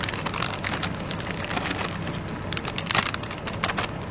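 Crackling and clicking as the rest of the shredded cheese goes into the pot of queso-style cheese sauce: a run of quick crackles with a louder cluster about three seconds in, over a steady low hum.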